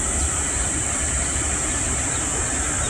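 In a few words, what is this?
insects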